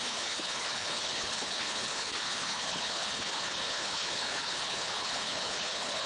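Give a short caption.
Fan of a 1988 Pelonis Safe-T-Furnace 1500 W space heater running.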